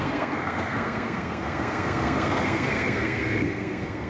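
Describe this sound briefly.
Traffic on a highway.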